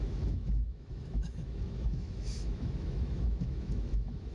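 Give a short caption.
Road noise inside a car driving on a wet road: a steady low rumble from the engine and the tyres on wet pavement, with some wind buffeting on the microphone.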